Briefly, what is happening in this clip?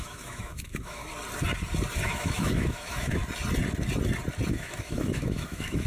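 Hand ice auger turning and cutting a hole through river ice, with wind buffeting the microphone in uneven gusts.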